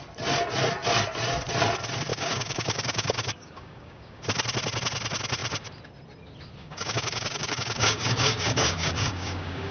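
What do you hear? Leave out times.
Large Japanese maebiki (whaleback rip saw), freshly restored and sharpened, ripping through a wooden beam with rapid, even rasping strokes.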